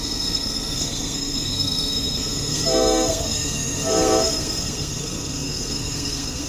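Freight train rolling past with a steady rumble, while a locomotive horn sounds two short blasts about two and a half and three and a half seconds in.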